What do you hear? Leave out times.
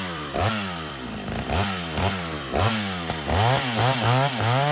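Vintage Jonsered 920 two-stroke chainsaw being tuned.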